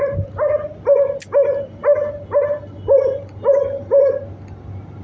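A dog barking, nine barks in a steady run about two a second, which stops after about four and a half seconds.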